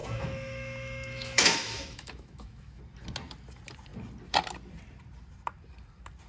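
Hands working plastic wiring-harness connectors and a screwdriver on top of an engine: a loud clack about 1.4 seconds in, then a few sharp clicks. A brief steady hum at the start.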